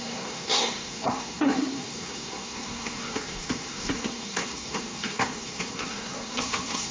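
Clicks and knocks from hands and a screwdriver working a metal hose clamp and plastic drain fitting on a garbage disposal's dishwasher inlet, the loudest knock about one and a half seconds in, over a steady hiss.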